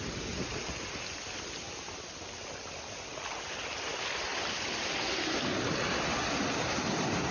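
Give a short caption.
Ocean surf breaking and washing up the shallows.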